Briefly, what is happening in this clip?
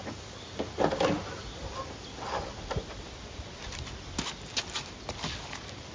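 Scattered light knocks and clicks of a rain gutter being handled and set into its roof-edge hangers.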